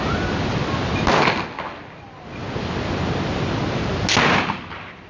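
Two firecrackers going off with loud bangs, one about a second in and the second about three seconds later.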